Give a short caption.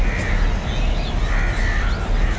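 Birds calling by the track.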